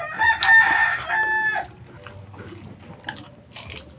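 A rooster crowing once, a single drawn-out call of about a second and a half that drops at the end. Faint chewing and hand-on-plate clicks follow.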